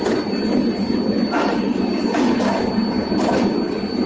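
Passenger train rolling slowly out of a station, heard from a coach doorway: a steady rush of running with sharp clacks of the wheels over rail joints, some coming in close pairs, about once a second.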